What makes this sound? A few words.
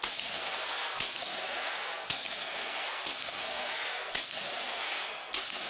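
rifle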